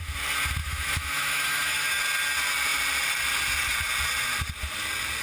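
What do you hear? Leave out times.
Kid kart's small engine running hard.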